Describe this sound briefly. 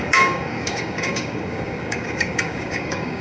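Small metal clicks and scrapes of a screwdriver prying at a latch inside a laser printer's sheet-metal frame.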